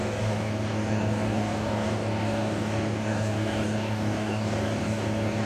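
New Holland T7060 tractor's 6.7-litre FPT six-cylinder diesel running steadily at full load, driving a PTO dynamometer at about 1000 rpm PTO speed.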